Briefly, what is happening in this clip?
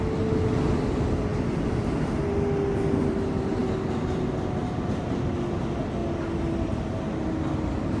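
R188 subway car running, heard from inside: a steady rumble of the wheels and running gear, with a faint whine that glides up and down in pitch.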